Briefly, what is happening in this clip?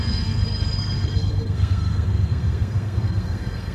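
MBTA commuter rail train of bilevel coaches rolling past with a low rumble and a high, steady wheel squeal.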